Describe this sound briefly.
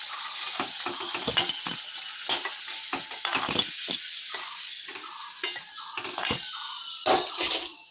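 Potato chunks sizzling in hot oil in a metal kadai while a spatula scrapes and knocks against the pan, lifting the fried potatoes out.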